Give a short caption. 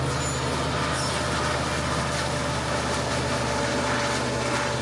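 A WDP4D EMD diesel locomotive passing close by.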